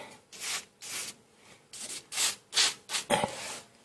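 A series of short, uneven rubbing or hissing noises, about eight in four seconds, close to the microphone during hand work in a car's wheel arch.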